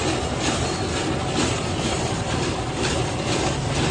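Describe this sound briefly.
Block of ice being shaved for a gola ganda (Pakistani shaved-ice ball).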